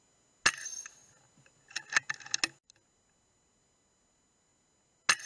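Two shots from an FX Wildcat FAC air rifle, about four and a half seconds apart, each a sharp crack with a brief ringing tail. About a second after the first shot comes a quick clatter of clicks and rattles.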